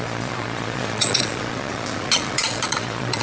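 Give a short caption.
Metal spoon clinking against a glass bowl while paste and egg yolk are scraped and mixed: about ten light, scattered clinks over a steady low hum.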